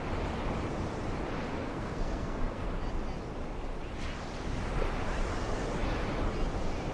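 Gulf surf washing on a sandy beach in strong wind, heard as a steady, unbroken hiss with heavy low wind buffeting on the microphone that swells and eases.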